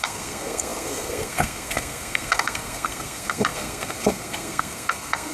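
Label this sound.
clicks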